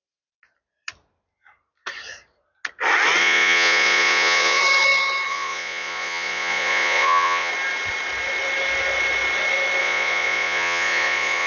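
Stihl MSA 140 C cordless battery chainsaw starting up after a few short clicks, then running at full speed with a steady electric whine. Its chain cuts across a spruce 2x12 board, and the sound drops a little in level once the saw is under load in the wood.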